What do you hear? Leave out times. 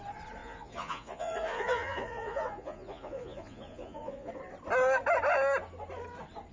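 Many roosters and young cockerels crowing one after another and overlapping, some close and some farther off.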